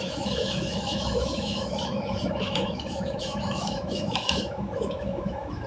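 A wet cellulose sponge squeezed and scrubbed by hand in a plastic tub of soapy water: an uneven stream of wet squeezing, sloshing and crackling suds.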